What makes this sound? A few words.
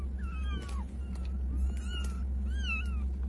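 kitten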